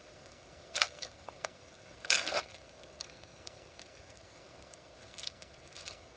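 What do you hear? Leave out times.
Scattered small clicks and short scrapes as bamboo strips are cut with a knife on a wooden block and handled as sticks.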